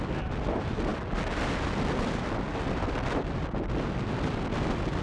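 Strong wind buffeting the camera's microphone: a loud, unbroken low rush that flutters in level.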